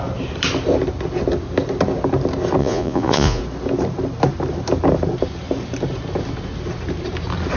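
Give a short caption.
Hands pressing and working adhesive contact paper on a kitchen countertop: scattered soft rubs, taps and clicks.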